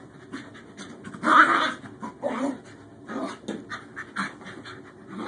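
Two Scottish terriers play-fighting, panting and giving short vocal sounds in irregular bursts; the loudest comes about one and a half seconds in.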